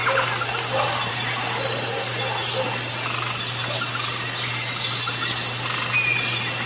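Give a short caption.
Forest ambience: several birds chirping and trilling on and off.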